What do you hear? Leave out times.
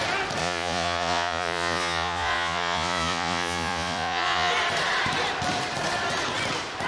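Voices calling out throughout in a large hall, mixed with repeated thuds of taekwondo kicks landing on body protectors and feet striking the mat.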